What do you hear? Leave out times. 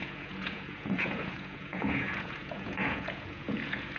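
A spatula stirring diced pumpkin with onion and peppers in a non-stick frying pan, with irregular scrapes and knocks as the pieces are turned over a soft frying sizzle.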